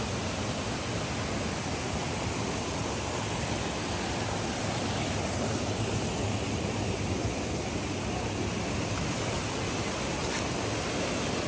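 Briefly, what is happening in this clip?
Small waterfall and stream water rushing steadily over rocks into a pool.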